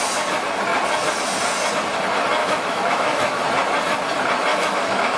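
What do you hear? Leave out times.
Fully automatic welded wire mesh machine running steadily, a dense, fast mechanical clatter as it welds cross wires to the line wires and winds the finished mesh onto a roll.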